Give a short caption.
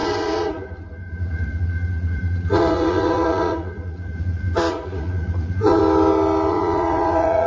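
Nathan K5LA five-chime air horn on a New Haven FL9 diesel locomotive sounding the grade-crossing signal.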